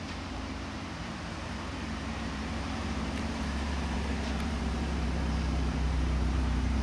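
Bentley Continental GT Speed's engine idling: a steady low hum that grows gradually louder as it nears the exhaust.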